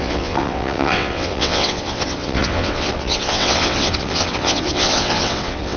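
Plastic coffee-mix packets crinkling and rustling as they are handled, heaviest in the second half, over the general clatter and hum of a store checkout. A couple of sharper clicks come about half a second in.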